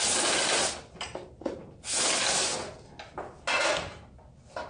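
Two long sliding swishes of a roll-up banner's printed vinyl being pulled up out of its base, with a few light knocks and clicks from the stand's pole and fittings.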